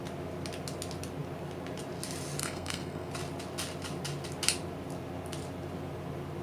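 Irregular light plastic clicks and ticks as diamond painting drills are handled into a row of small clear plastic storage compartments, with one sharper click about four and a half seconds in.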